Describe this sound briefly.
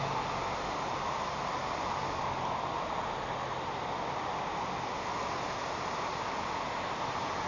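Steady rush of a white-water river.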